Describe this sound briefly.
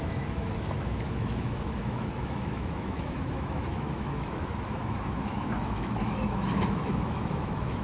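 City traffic noise from vehicles on the roads below, steady throughout.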